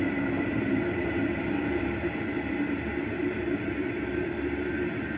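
Recorded sonar audio of a torpedo fired from a submarine, played back through a loudspeaker: a steady low rumble with rushing noise as the torpedo leaves the tube and runs.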